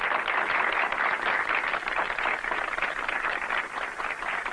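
Crowd applauding, the clapping slowly dying away.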